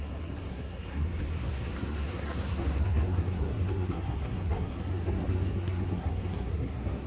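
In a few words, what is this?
indoor ambience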